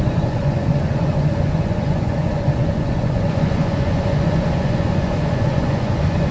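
Car engine idling with a steady hum, heard from inside the parked car's cabin.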